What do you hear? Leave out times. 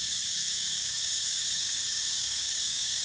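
Steady, unbroken insect chorus: a continuous high drone of many insects calling together.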